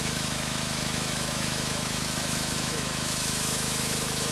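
An engine running steadily with an even pulsing beat, over the hiss of water spraying from a hose.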